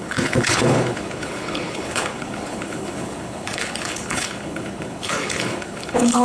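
Knife cutting through a slab of almond-chocolate biscuit dough on a baking tray: a few short scraping strokes, the loudest cluster about a second in, then fainter ones spread apart.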